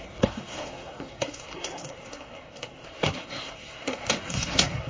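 Cardboard box being slit open with a utility knife: scattered soft clicks and scrapes of the blade cutting packing tape and cardboard flaps being pried apart.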